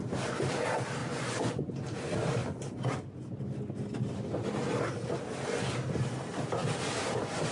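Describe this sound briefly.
Cardboard boxes being handled and shifted against the body, with scraping, rustling and sharp knocks of the cardboard.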